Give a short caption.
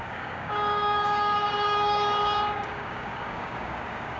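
Stadler GTW diesel light-rail car approaching a station.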